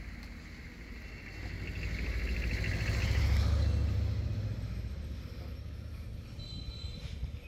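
A motor vehicle passing close by: a low rumble that builds, peaks about three and a half seconds in, then fades away.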